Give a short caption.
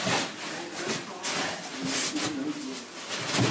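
Weimaraner dogs tussling on a dog bed: repeated rustles, scuffs and knocks, with wavering low grumbling vocal sounds at intervals.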